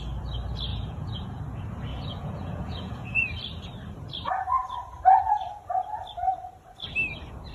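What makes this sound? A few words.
bird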